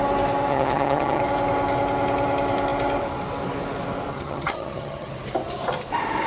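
Richpeace automatic template sewing machine running at speed with a steady whine, which stops about three seconds in. Near the end come a few sharp clicks and short whirs from the machine.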